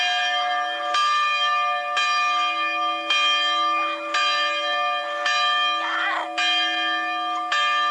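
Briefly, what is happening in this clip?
Large cast bronze camp bell swung on its rope and ringing.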